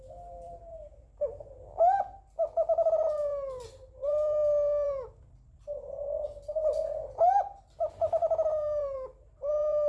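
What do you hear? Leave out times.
Female spotted dove of the Kelantan breed (derkuku Kelantan) cooing over and over in a steady rhythm.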